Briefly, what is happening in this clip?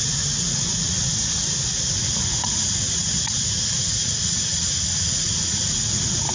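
Steady outdoor background: an even high hiss throughout.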